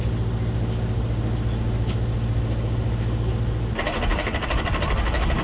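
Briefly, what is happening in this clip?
Tractor engines idling with a low, steady hum.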